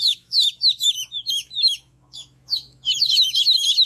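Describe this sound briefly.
Many young chicks peeping: a dense chorus of short, high-pitched peeps.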